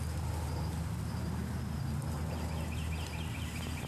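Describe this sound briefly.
Insects trilling steadily over a low, steady hum.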